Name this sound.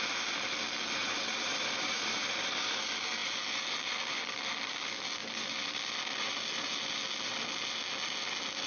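welder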